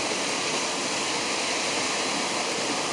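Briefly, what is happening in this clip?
Waterfall plunging into its gorge: a steady, unbroken rush of falling water.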